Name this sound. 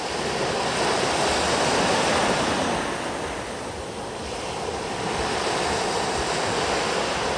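ocean waves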